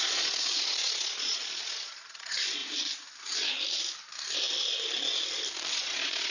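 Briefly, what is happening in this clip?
A long chain of small domino blocks toppling one after another.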